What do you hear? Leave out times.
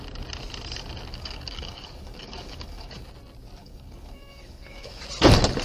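Steady car cabin rumble while driving on a snowy road.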